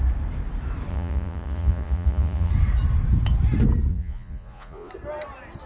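Low rumble of wind buffeting an outdoor microphone, dropping away suddenly about four seconds in, with two sharp clicks just before it stops and faint voices in the background.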